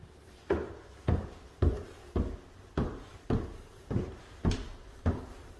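Footsteps climbing a staircase: about ten regular thuds on the stair treads, roughly two a second, beginning about half a second in.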